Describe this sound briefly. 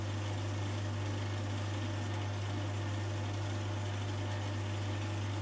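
Homemade flowing-gas CO2 laser running: a steady electrical hum and buzz from its oil-burner ignition transformer driving the high-voltage discharge in the tube.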